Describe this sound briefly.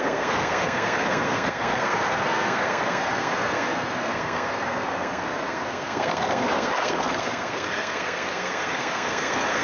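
Road and wind noise of a moving car.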